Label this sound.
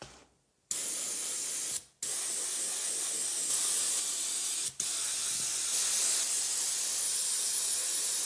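spray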